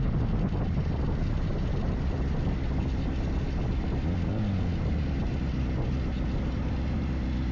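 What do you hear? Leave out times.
Sport motorcycle engine on the move.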